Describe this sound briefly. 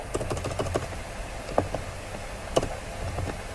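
Computer keyboard keys clicking as a value is typed.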